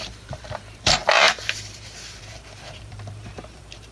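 Paper being worked on a We R Memory Keepers paper trimmer: a sharp click about a second in, then a short scraping swish, with light taps of paper handling around it.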